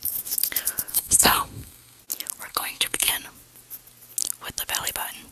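Close-miked table knife digging into orange peel: three bursts of crackling and tearing with sharp clicks, the loudest about one and a half seconds in.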